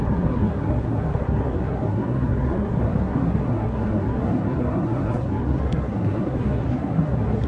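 Steady low rumble of outdoor city background noise, with a few faint ticks a little past halfway.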